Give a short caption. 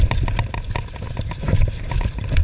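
Mountain bike clattering and rattling over a rough dirt trail at speed, with frequent sharp knocks as it hits roots and rocks, and wind buffeting the microphone underneath.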